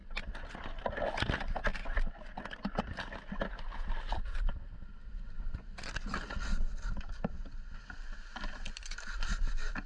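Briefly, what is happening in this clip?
Hand pruning saw cutting through palm frond stems in runs of repeated rasping strokes.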